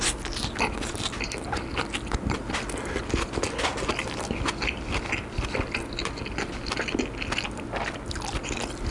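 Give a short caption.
Close-miked mouth sounds of a person biting into and chewing a beef burger with soft bun and lettuce: a steady run of irregular wet smacks and small clicks.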